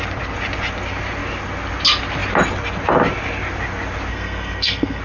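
Puppies moving about empty ceramic food bowls on a wooden deck, making a few short, sharp sounds: a high one about two seconds in, two lower ones around two and a half and three seconds, and another high one near the end.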